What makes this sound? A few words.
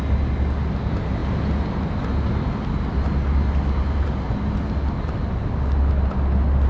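outdoor ambience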